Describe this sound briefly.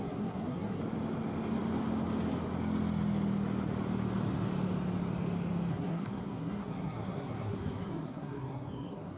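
Boeing 777-300 airliner's twin Rolls-Royce Trent turbofans running at taxi power as it rolls past.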